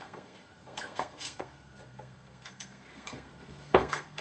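Steel wire rack from an old cooker shelf being worked in a cast-iron bench vise: light metal clicks and clinks, then a louder cluster of clanks about four seconds in as the rack is moved against the vise.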